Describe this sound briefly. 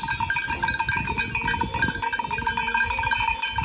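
Many bells on a small herd of grazing livestock jangling together as the animals come running up.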